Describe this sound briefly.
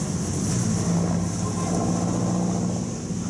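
Engines of several modified cars pulling away one after another on a wet road.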